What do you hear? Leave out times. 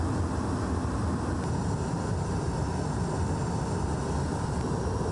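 Military aircraft engine noise.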